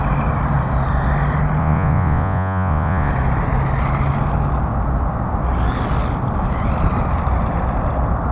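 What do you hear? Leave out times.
Steady outdoor hiss.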